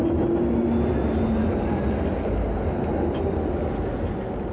Sound effects > Vehicles
A tram passing by in Tampere, Finland. Recorded on an iPhone 16's built-in microphone. This clip is recorded for the COMP.SGN.120 Introduction to Audio and Speech Processing course project work in Tampere University.
city, public-transport, tram